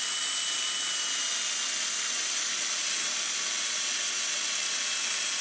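Cordless drill running steadily at speed, a small bit boring a pilot hole through a steel guide bushing into a John Deere crankshaft flange under hard hand pressure. The motor's whine comes up at once as the trigger is pulled, then drifts slowly lower in pitch.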